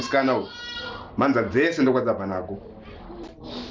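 A man talking, with a brief high-pitched bleat from an animal about a second in.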